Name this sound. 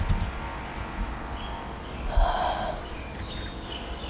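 computer mouse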